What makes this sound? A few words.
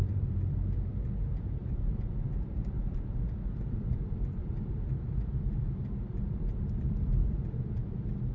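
car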